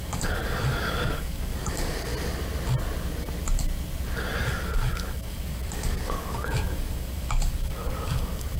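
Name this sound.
computer mouse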